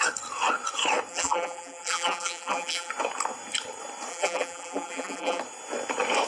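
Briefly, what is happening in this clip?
Ice bars coated in matcha powder being bitten and chewed: an irregular run of crisp crunches and cracks.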